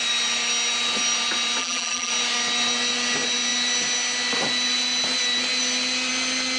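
The SeatZac self-inflating chair's built-in electric air compressor runs steadily as it pumps the chair full of air. Its motor whine creeps slightly higher in pitch as the chair fills.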